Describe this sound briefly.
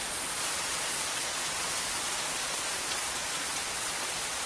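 Steady rain falling, an even hiss that holds unchanged.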